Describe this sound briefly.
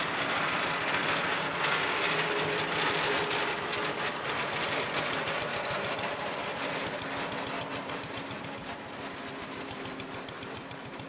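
Christoph & Unmack stationary engine on a mobile band saw running with a steady rapid beat.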